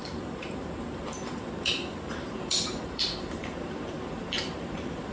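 A few sharp, separate clicks of metal chopsticks against the pan and bowls during a meal, about four in a few seconds, over a low steady background.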